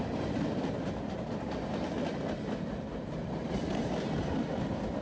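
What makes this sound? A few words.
freight train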